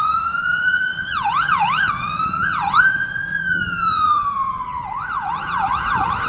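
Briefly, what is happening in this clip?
BC Ambulance siren switching between slow wail glides and quick yelp sweeps.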